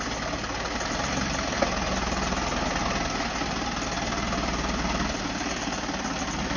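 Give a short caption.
Dump truck's diesel engine running steadily at low revs while the truck manoeuvres.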